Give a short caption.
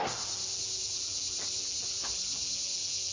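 Steady, pulsing chorus of insects in summer woodland.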